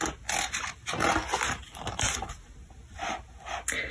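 Page of a picture book being turned by hand: faint paper rustling and scraping in a series of short soft swishes, the loudest a little past the middle.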